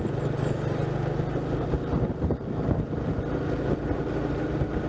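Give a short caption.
Motorcycle engine running steadily as it is ridden.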